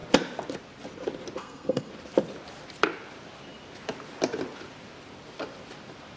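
Irregular sharp plastic clicks and knocks as push-in clips are pried out of the plastic wheel-arch liner, one or two a second. The loudest comes about a third of a second in and another about three seconds in.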